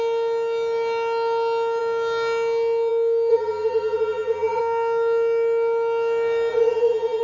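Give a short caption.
ASC T-128 rotating outdoor warning siren sounding a steady, unbroken tone at one pitch, its loudness swelling and fading gently as the horn turns toward and away.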